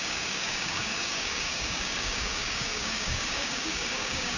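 Steam-hauled train running, heard as a steady, even hiss with a faint low rumble underneath.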